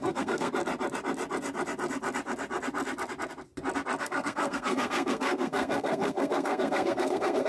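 A pen scribbling fast back and forth on a sheet of paper, hatching over a row of a chart in quick, even strokes, with a brief pause just under three and a half seconds in.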